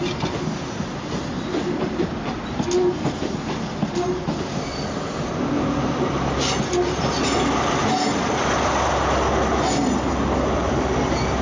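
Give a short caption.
CrossCountry High Speed Train pulling out: coaches rumble past with the wheels clicking over rail joints.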